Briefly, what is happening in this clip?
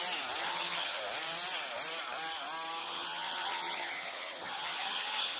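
28.5cc two-stroke petrol engine of an HPI Baja 1/5-scale RC buggy, revving up and down continuously as the car is driven.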